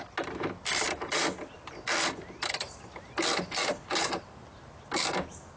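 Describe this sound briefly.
A 3/8-inch-drive ratchet with a socket on an extension clicking in bursts of quick clicks as it runs the mirror's mounting nuts down snug.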